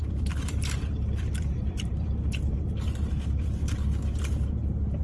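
Close-miked eating of seafood: biting and chewing with scattered crunches and small clicks, over a steady low hum.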